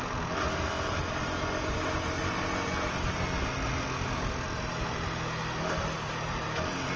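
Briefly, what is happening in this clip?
Yamaha R125's single-cylinder four-stroke engine running while the bike is ridden in city traffic, its note shifting up and down with the throttle.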